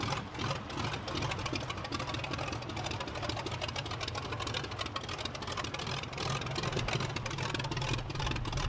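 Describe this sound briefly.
1918 Curtiss OX-5 liquid-cooled V8 aircraft engine running steadily on a test stand, turning its fixed-pitch wooden propeller.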